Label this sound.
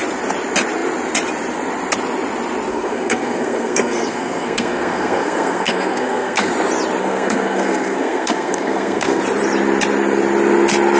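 hoe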